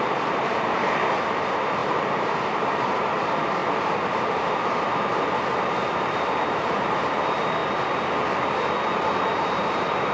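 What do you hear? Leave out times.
Inside a JR West 223 series 1000 subseries electric train (motor car KuMoHa 223-1008) running steadily: an even roar of wheels on rail and running gear.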